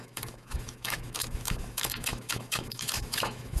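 Sheets of patterned scrapbook paper being flipped and handled, giving a run of light, irregular paper ticks and rustles.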